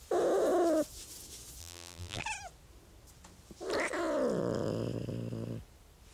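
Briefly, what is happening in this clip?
A domestic cat meowing and growling in a series of about seven calls.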